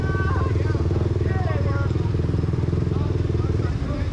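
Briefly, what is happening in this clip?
Dirt bike engines running among a group of bikes.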